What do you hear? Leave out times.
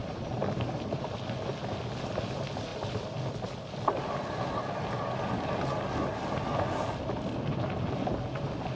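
Steady rolling noise from a bicycle riding along a tarmac lane, tyres humming on the road with wind on the microphone, and occasional sharp clicks.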